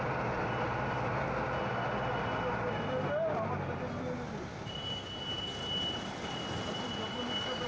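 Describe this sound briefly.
Inside a moving Ashok Leyland Stag minibus: its diesel engine runs with a steady low drone under road and rain noise in city traffic, with voices in the background.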